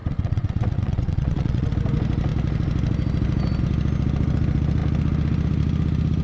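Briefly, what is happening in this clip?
Kawasaki Vulcan 900's V-twin engine running steadily with a level, unchanging pitch.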